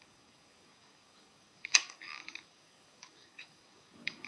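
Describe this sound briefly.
Scattered small clicks and rustling handling noises as a hot glue gun and a metal hair clip are worked by hand.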